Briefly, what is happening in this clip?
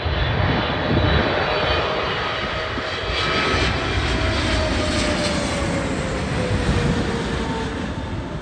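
Emirates Boeing 777 twin-engine jet airliner passing low overhead on landing approach.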